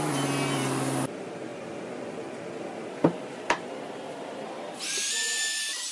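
Sliding-table panel saw running until a sudden cut-off a little over half a second in. Two sharp knocks follow. Then a handheld router starts with a loud high whine and winds down in pitch near the end as it is switched off.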